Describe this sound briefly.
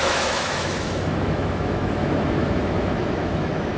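A Volvo FH truck and a Volvo estate car drive past close by on a wet road.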